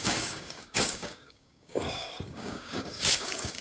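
Plastic coin bags crinkling and rustling in short bursts as they are handled, with a sharp click near the end.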